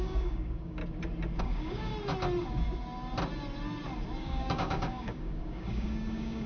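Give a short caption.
Electric forklift's hydraulic pump motor whining in shifting tones as the mast and forks are worked, over a steady low hum, with several sharp clicks and knocks from the mast and carriage.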